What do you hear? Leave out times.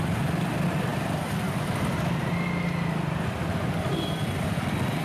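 Motorcycle engines idling steadily at close range, a low pulsing run.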